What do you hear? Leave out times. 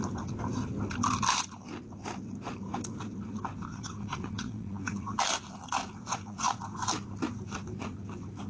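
Close-miked eating of instant noodles: chewing and slurping, with many short sharp clicks and crunches.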